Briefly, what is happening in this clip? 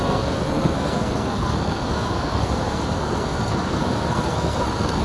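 Light airplane rolling fast down the runway: a steady rush of engine, propeller and wind noise, heard from an exterior-mounted camera. A faint whine underneath falls slowly in pitch.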